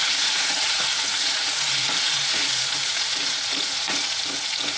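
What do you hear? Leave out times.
Chopped tomatoes sizzling in hot coconut oil in a clay pot as they are stirred with a ladle. The sizzle slowly dies down, with a few sharp clicks along the way.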